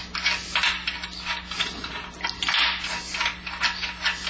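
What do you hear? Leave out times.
A hex nut being spun by hand onto the threaded rod of a snow blade's spring assembly: irregular small metallic clicks and scrapes.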